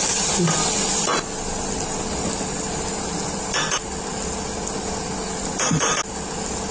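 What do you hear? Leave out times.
Vegetables sizzling in oil in a metal pot while a metal spatula stirs and scrapes against the pot, with sharp clinks of metal on metal.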